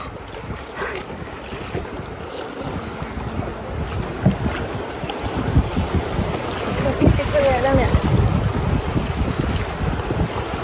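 Fast-flowing river water rushing around a kayak, with wind buffeting the microphone and occasional paddle splashes.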